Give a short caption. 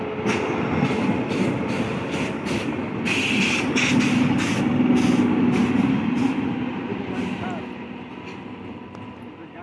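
Electric suburban local train running past and pulling away.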